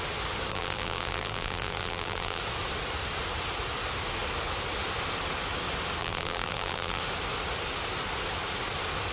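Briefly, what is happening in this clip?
Water spilling over a low dam's weir and churning on the rocks below: a steady, unbroken rush of falling water.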